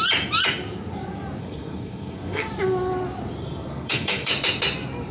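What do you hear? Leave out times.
Alexandrine parakeet calling: two quick bursts of sharp, harsh calls.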